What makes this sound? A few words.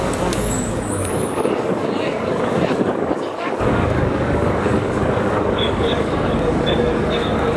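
traffic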